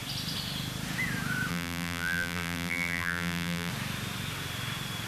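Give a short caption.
Forest ambience with birds calling.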